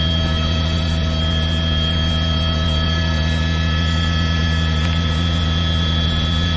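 Steady electrical hum with several faint constant tones, unchanging throughout.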